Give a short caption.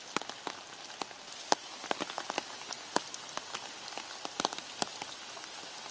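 Steady rain falling, an even hiss broken by many sharp, irregular taps of drops landing close by.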